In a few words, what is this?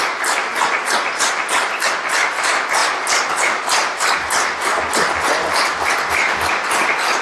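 audience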